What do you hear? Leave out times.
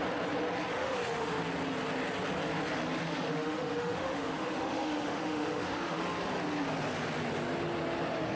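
A pack of limited sprintcars racing on a dirt oval, their V8 engines running hard together. The engine notes rise and fall as the cars accelerate out of the turns and back off into them.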